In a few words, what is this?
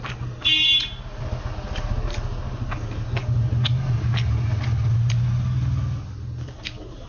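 motor vehicle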